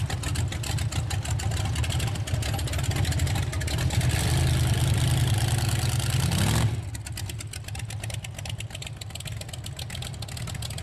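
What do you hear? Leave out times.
Supercharged big-block Chevy V8 in a hot rod coupe idling loud and lumpy.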